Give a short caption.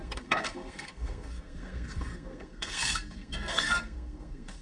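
A series of rough scraping strokes on a hard surface.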